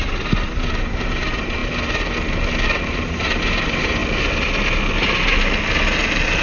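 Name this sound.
RC truck motor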